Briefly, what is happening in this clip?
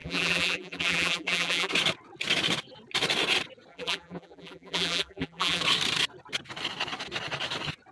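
Thin steel umbrella-rib wire tips rubbed on sandpaper to sharpen them into spear points: quick gritty back-and-forth scraping strokes, broken by brief pauses.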